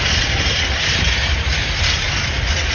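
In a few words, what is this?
freight train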